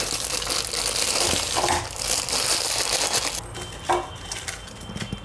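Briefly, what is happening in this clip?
Plastic instant-ramen wrapper crinkling and tearing as it is pulled open and peeled off the dry noodle block, with scattered sharp crackles.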